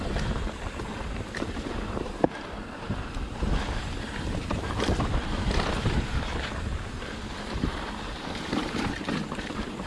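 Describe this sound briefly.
Mountain bike riding a dry dirt singletrack: steady tyre noise on the dirt with scattered knocks and rattles from the bike, and wind buffeting the microphone.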